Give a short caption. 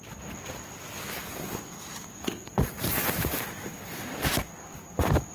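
Handling noise of a phone held over a paper notebook.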